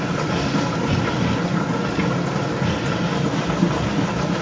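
Wet squishing of hands working shampoo lather through thick wet hair, over a steady low background hum.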